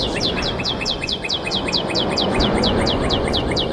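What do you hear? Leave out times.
Open-air ambience: a steady noisy background with birds chirping in short scattered calls.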